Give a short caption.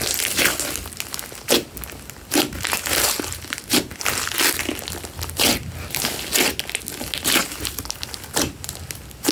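Hands squishing, stretching and pressing glossy slime.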